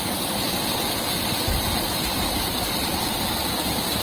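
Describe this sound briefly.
Steady rushing of a waterfall: an even, unbroken water noise with no tone in it.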